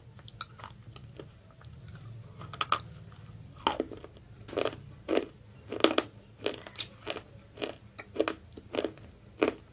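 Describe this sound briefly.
Dry slate chips being bitten and chewed, with crisp, gritty crunches.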